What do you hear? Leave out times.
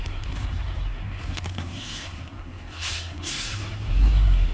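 Hyundai five-ton dump truck's diesel engine running hard, its deep rumble swelling and surging several times.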